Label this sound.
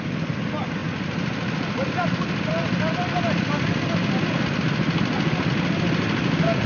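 go-kart engine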